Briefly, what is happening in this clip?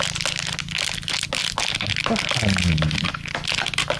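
Plastic wrapper of a Cadbury Dairy Milk chocolate bar crinkling and crackling steadily as it is handled and the chocolate broken out of it.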